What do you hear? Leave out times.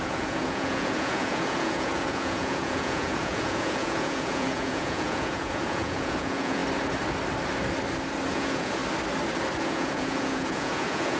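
An old belt-driven threshing machine running steadily, powered by a tractor.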